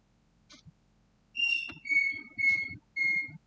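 Four clear whistled notes, the first higher and slightly falling, the other three lower and level, each about half a second long. A faint click comes about half a second in, before the notes.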